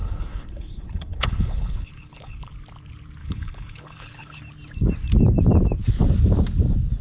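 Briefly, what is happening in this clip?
A fishing reel winding a topwater lure back across the surface, with a faint, evenly repeating tick, over low rumbling gusts.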